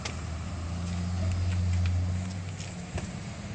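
A motor vehicle engine running with a low, steady hum that rises a little in pitch and grows louder about a second in, then eases off, with a few faint clicks.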